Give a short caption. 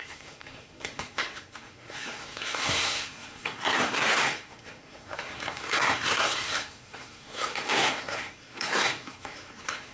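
Brown kraft-paper wrapping being torn and crumpled by hand off a rolled carpet, in irregular rustling, ripping bursts.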